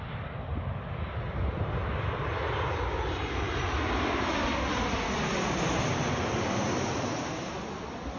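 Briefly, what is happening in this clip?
Boeing 737-800's CFM56 turbofan engines on final approach, passing low overhead.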